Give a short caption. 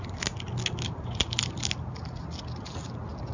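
Gray squirrel crunching and chewing a peanut close up.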